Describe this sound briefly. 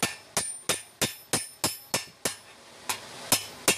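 Small ball-peen hammer peening steel rivets that fix the handle to an iron frying pan.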